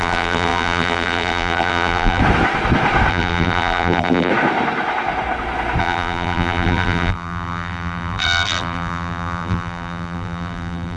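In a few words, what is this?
train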